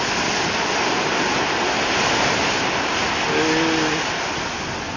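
Steady rush of choppy, breaking sea waves with wind on the microphone. A brief low hum-like tone comes about three and a half seconds in, and a thin high tone near the end.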